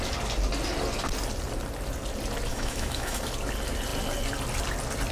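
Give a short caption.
Keema simmering in its watery tomato and yogurt juices in a kadhai, a soft steady bubbling, while a wooden spatula stirs through it.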